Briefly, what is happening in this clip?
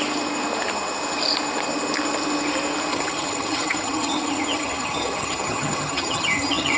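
A bird calling in quick runs of short, falling chirps, several times over, above a faint steady high drone of insects.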